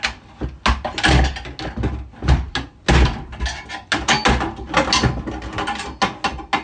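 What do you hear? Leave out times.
Screwdriver prying and levering a circuit-board assembly out of its casing by force: a string of irregular clicks, knocks and scrapes of metal and plastic.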